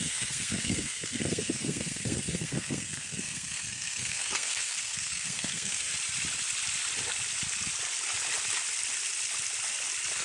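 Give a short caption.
Water from a hose spraying onto wild boars and splashing on rock and mud: a steady hiss.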